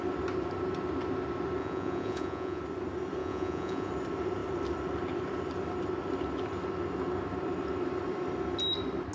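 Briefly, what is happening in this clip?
Spaghetti boiling in a pan of water on an induction cooktop: a steady electrical hum with bubbling and a few light clicks of chopsticks against the pan.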